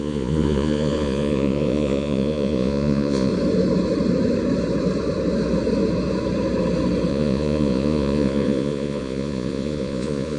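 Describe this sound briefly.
JCB 3DX backhoe loader's four-cylinder diesel engine running steadily under load, with water splashing as the loader bucket pours river water over the machine and the wheels push through the river.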